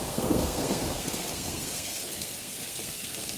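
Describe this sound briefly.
Steady rain with thunder from two close lightning strikes.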